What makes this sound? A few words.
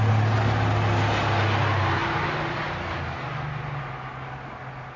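vehicle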